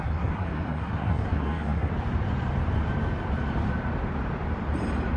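Steady low rumble with a hiss over it: continuous outdoor background noise with no distinct events.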